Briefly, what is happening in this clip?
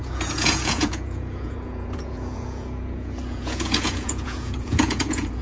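Four short bursts of light rattling clatter from hands working the bedroom's window and curtain fittings, over a steady low hum.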